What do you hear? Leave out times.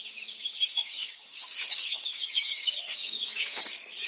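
Many small birds chirping and twittering continuously, with chickens clucking now and then.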